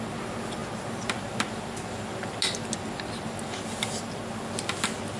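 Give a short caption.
Small rocker switches on a USB hub's circuit board clicking as they are flipped: a few sparse, quiet clicks.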